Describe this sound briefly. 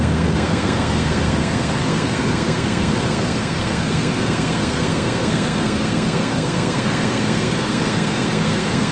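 Band saw mill running and sawing teak.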